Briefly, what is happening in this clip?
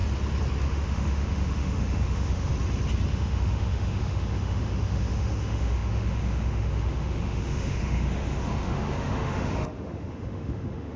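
City street traffic noise, a dense steady hum of vehicles with a low rumble.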